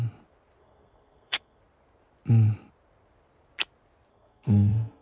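Close-microphone kisses from a man: two sharp lip smacks alternating with three short, low, breathy hums, each hum falling slightly in pitch.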